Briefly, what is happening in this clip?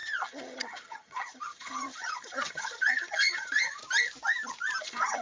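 Three-week-old white golden retriever puppies whimpering and yipping, several at once.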